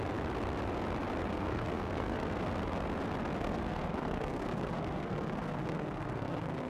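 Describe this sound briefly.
Falcon 9 rocket's nine Merlin 1D first-stage engines at full thrust just after liftoff: a loud, rough rushing noise.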